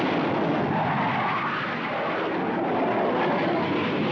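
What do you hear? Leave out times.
Jet aircraft engines during launches from an aircraft carrier's flight deck: a loud, steady rush of engine noise with a faint whine that shifts in pitch.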